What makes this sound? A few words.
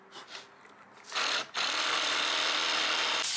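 jigsaw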